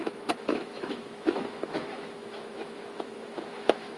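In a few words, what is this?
chewing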